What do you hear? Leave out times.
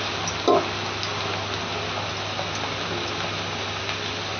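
Cabbage pakoda batter deep-frying in hot oil in a metal kadai: a steady sizzling crackle.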